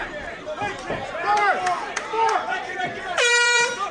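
Voices shouting from ringside, then about three and a half seconds in a loud air horn blares for about half a second on one steady pitch and cuts off: the signal that the round has ended.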